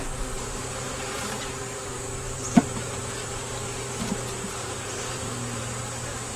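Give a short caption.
Honeybees buzzing steadily around an open nuc hive.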